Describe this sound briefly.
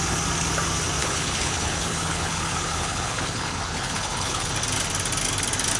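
An engine idling steadily.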